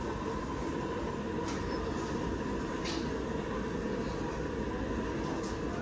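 Steady roar of LPG gas stove burners under pots of boiling water, with a couple of light clinks.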